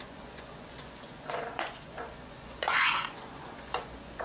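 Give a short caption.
Metal spoon clicking and scraping against a frying pan as shrimp and sauce are spooned out onto a plate.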